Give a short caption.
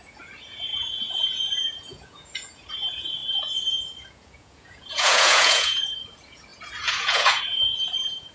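Heavy lathe turning a large rough workpiece.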